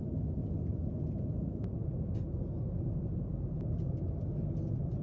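Steady low rumble of an airliner cabin in flight, the constant noise of engines and airflow, with a few faint clicks.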